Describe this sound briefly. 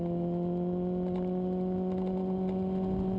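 Motorcycle engine running under way at a steady pitch.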